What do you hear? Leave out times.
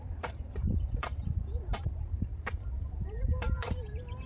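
Garden hoes chopping into dry, clumpy soil.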